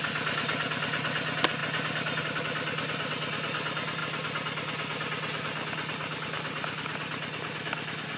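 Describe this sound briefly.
Steady low hum of a running motor under a hiss, with a few faint clicks, slowly fading a little.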